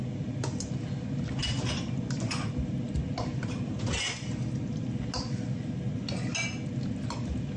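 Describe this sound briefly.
Metal spoon stirring marinated chicken and potatoes in a stainless steel mixing bowl, knocking and clinking irregularly against the bowl's side.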